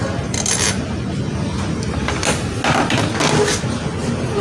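Sharp clicks and light metallic clinks from a screwdriver and air-intake parts being handled under a car's hood, bunched together between about two and a half and three and a half seconds in.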